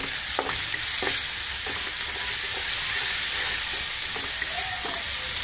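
Garlic and chopped tomato sizzling in hot oil in a metal wok while a wooden spatula stirs and scrapes through them, with a few sharp knocks of the spatula against the pan, mostly in the first half.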